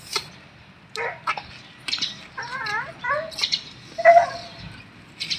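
Newborn elephant calf suckling at its mother's teat: scattered short clicks, a wavering squeaky call about halfway through, and a brief louder squeak near the end.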